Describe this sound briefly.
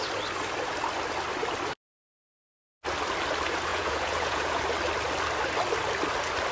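Steady rushing of a shallow river's flowing water, even and unbroken.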